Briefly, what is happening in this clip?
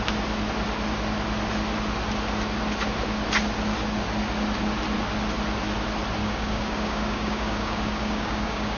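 Scattered clinks and knocks of hand tools and metal parts as the front end of a car is taken apart, over a steady low hum.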